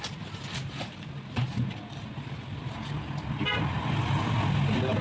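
Passing road traffic: a vehicle engine's low hum builds to its loudest about five seconds in, with one short horn toot midway and a single sharp click one and a half seconds in.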